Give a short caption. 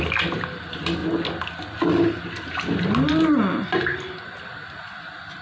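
A wooden spoon stirs rice, potatoes and meat in stock in a non-stick pot: liquid sloshing with knocks of the spoon against the pan.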